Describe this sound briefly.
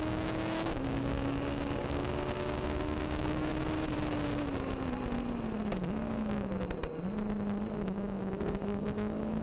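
Legend race car's Yamaha motorcycle engine, heard from on board at racing speed.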